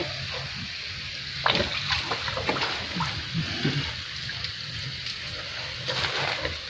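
Cattle slurping and sloshing a watery soaked-feed mash from plastic basins, with irregular wet splashes and sucking sounds.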